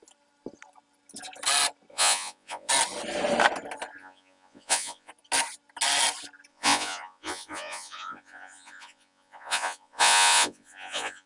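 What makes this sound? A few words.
handling noise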